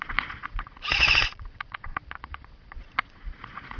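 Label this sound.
airsoft gun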